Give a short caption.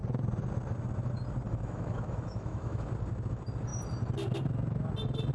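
Motorbike engine running steadily while riding through traffic, with wind buffeting the microphone.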